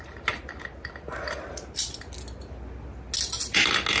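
A few faint metallic clicks from a pachinko machine's tulip being handled, then a quick cluster of sharp metallic clicks and clinks near the end as a steel pachinko ball is dropped through the tulip and it snaps open.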